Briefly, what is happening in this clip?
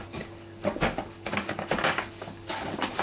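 Paper takeout bag and cardboard food box being handled and opened: a run of short paper rustles and crinkles, over a steady low hum.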